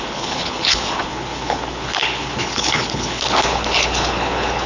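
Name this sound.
food handling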